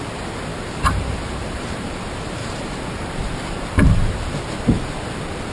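Handling noise from hands finger-weaving thick yarn cords: a few short knocks and taps, the loudest a dull thump about three and a half seconds in, over a quiet room hush.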